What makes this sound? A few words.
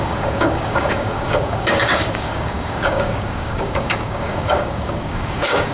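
metal hardware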